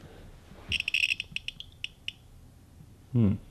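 Handheld G318+ RF detector beeping through its speaker as it picks up a radio signal. About half a second in it gives a quick run of high beeps, then single chirps that space out and stop within the next second or so. Near the end comes a short, low vocal sound.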